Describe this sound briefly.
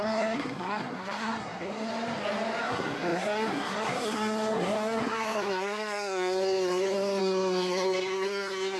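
Rally car engines.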